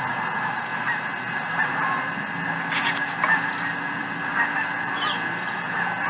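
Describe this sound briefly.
A flock of geese honking continuously, a dense clamour of overlapping calls.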